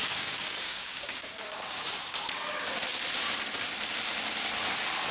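Airsoft gunfire: a dense run of sharp clicks and taps, thickest about one to two and a half seconds in, over a steady hiss.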